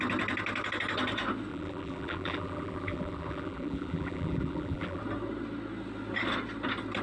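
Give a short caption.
JCB 3DX backhoe loader's diesel engine running steadily while its bucket works into a rocky slope.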